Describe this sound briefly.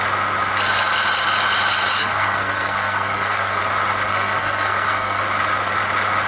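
Roher belt and disc sander running steadily with a low motor hum.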